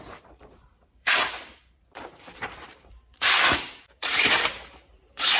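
Restored old knife's blade slicing a sheet of paper to test its sharpness: four short, papery rasps, one about a second in and three in quick succession near the end.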